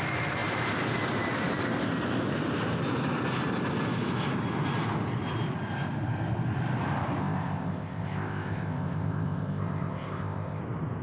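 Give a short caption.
Airbus A330-300 twin-engine jet airliner taking off at full thrust.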